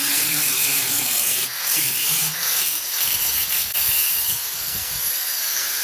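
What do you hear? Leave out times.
Angle grinder with a cutting disc slicing through diamond-pattern checker-plate sheet metal: a loud high motor whine over the grating of the cut, with frequent brief dips as the disc is worked along the line.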